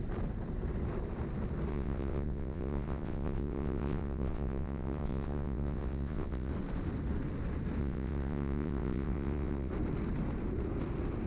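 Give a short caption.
Engine of a moving road vehicle running steadily under heavy wind noise on the microphone.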